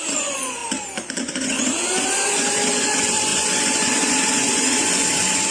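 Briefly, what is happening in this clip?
Electric hand mixer whirring as its beaters whisk cake batter in a metal pot.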